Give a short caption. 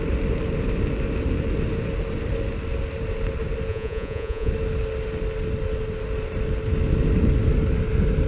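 Xiaomi Mi Scooter Pro 2 electric scooter riding steadily on asphalt: a low rumble of wind on the microphone and tyres on the road, with a steady whine from the front hub motor.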